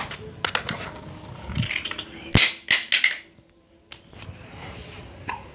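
Broom sweeping a tiled floor corner: a series of sharp knocks and taps against the tiles and wall, the loudest about two and a half seconds in, with short scratchy brushing between them.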